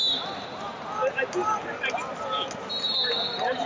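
Referee's whistle in a wrestling arena: a loud blast right at the start as the bout restarts, and another shrill whistle about three seconds in. Crowd and coaches' voices chatter throughout, with a sharp thud about a second in.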